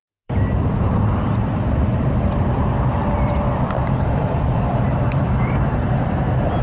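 Wind buffeting the microphone, a steady low rumble that cuts in about half a second in, with a few faint short bird chirps over it.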